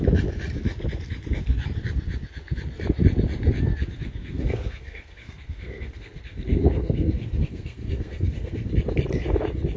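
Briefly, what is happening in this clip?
A dog panting, in uneven repeated breaths.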